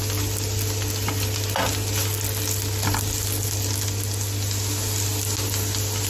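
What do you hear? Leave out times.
Tomato pieces sizzling steadily in a nonstick frying pan while a metal spoon stirs them, scraping across the pan and tapping sharply against it now and then.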